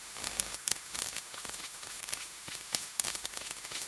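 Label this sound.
metal scrap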